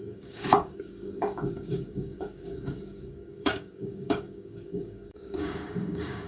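Chef's knife cutting raw venison on a wooden cutting board: irregular sharp knocks of the blade on the wood, the loudest about a second in, over a steady low hum. The knocks give way to a softer rubbing sound near the end.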